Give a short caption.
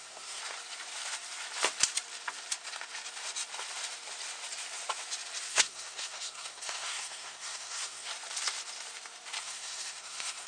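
The North Face Nuptse down puffer jacket's nylon shell rustling and crinkling as it is stuffed by hand into its own stow pocket: a continuous crackly rustle with a few sharper clicks.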